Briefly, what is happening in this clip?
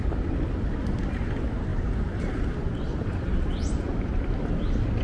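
City street sound.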